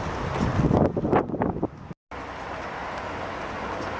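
Outdoor wind buffeting the camera microphone as a steady low rush, with stronger gusts about a second in. The sound cuts off abruptly for a moment a little after two seconds, then the steadier wind noise resumes.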